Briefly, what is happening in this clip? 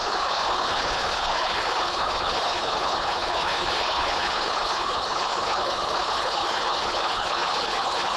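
Handheld hot-air heat gun with a plastic-welding nozzle running steadily, melting HDPE welding rod into a seam. Its fan gives an even hiss over a constant motor hum.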